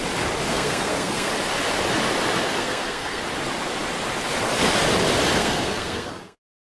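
Small sea waves breaking and washing up a pebble beach, with one wave breaking louder about four and a half seconds in; the sound then fades out quickly near the end.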